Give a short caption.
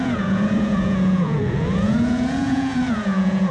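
FPV quadcopter's electric motors and propellers buzzing loudly, the pitch swinging up and down as the throttle changes.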